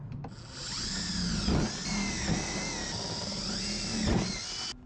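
Cordless brushless impact driver driving a screw into a wooden board: the motor starts about a second in and runs for about four seconds, its whine wavering and dipping in pitch several times, then stops abruptly near the end.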